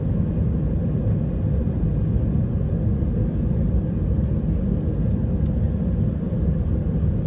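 Jet airliner heard from inside the passenger cabin while taxiing: a steady low rumble of engines and cabin noise.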